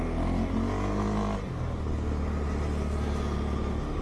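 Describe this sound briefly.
Single-cylinder engine of a CFMoto 520L ATV revving up under load.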